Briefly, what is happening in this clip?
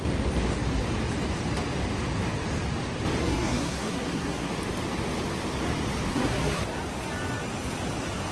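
Steady rushing of ocean surf, with wind rumbling on the microphone.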